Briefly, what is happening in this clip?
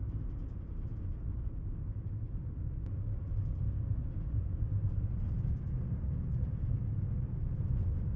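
Steady low rumble of road and engine noise from a moving vehicle, heard inside the cabin.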